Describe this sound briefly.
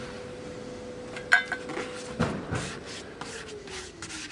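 A machine in the workshop hums steadily.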